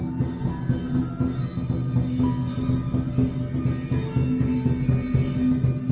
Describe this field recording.
In the square in front of the temple, Traffic sound, Firecrackers sound